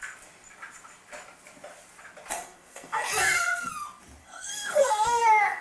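A toddler's wordless high-pitched vocalizing: two long, wavering squeals, the first about three seconds in and a louder one near the end.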